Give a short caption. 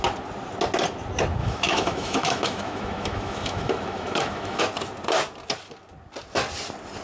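Grey plastic side cover of an HP LaserJet P1020 Plus printer being fitted and pressed onto the chassis by hand: a run of irregular plastic clicks and knocks as it is seated.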